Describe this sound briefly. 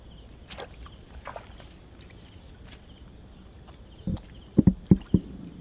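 Bare feet stepping in shallow mud and clumps of grass being pulled up and handled, mostly faint.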